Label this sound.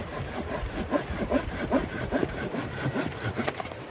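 saw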